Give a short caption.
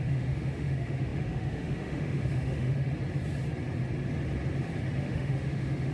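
Steady engine and road rumble of a car driving at an even pace through town streets, heard from inside the cabin.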